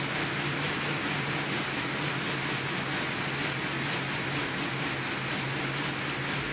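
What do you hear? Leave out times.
Rogue Echo Bike air bike pedalled flat out: the fan spins fast, giving a loud, steady rush of air with a low hum underneath.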